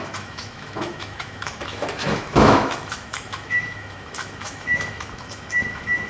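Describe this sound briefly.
A young kitten's paws and claws on packing-tape-covered cardboard boxes: scattered light clicks and scrapes.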